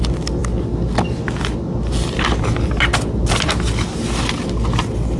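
Pages of a large paper book rustling and crinkling as the book is lowered and its pages are turned, with scattered short clicks that are busiest in the middle, over a steady low hum.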